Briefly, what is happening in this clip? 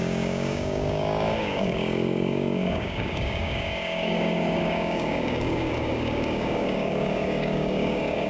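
Yamaha 450 dirt bike's single-cylinder four-stroke engine running as the bike is ridden.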